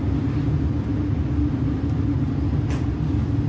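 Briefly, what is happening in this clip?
A steady low rumble with a few brief light clicks scattered through it.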